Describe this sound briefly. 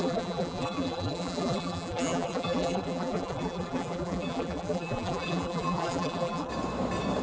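Passenger coaches of a steam train rolling past close by behind Norfolk and Western steam locomotive No. 475: a steady rumble of wheels on rail with scattered clicks over the rail joints.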